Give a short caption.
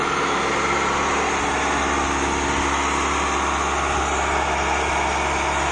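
Diesel engine of a Case 1107 EX vibratory soil compactor running steadily as it works.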